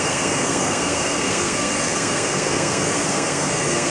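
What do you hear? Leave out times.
Steady machine noise of a polyethylene pipe extrusion line running, an even hissing rush.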